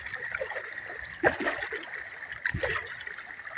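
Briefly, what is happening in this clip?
People wading through shallow water.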